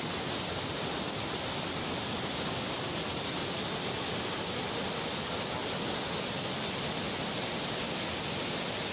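Waterfall in heavy flow: a steady, unbroken roar of falling water.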